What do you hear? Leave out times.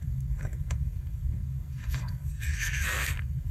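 Pages of a glossy album photobook being turned by hand: a handful of short paper flips and rustles.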